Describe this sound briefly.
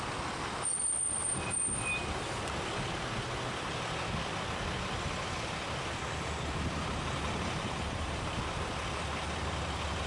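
Low, steady engine rumble with outdoor road noise.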